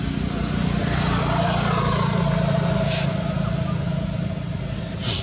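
A motor vehicle passing on a road, rising to its loudest about one and a half seconds in and then fading. Two short high sounds come later.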